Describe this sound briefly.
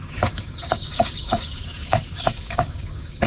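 Hand-forged steel chef knife slicing and dicing tomatoes on a wooden cutting board, its edge knocking the board in irregular taps. Small birds chirp in quick repeated series in the background.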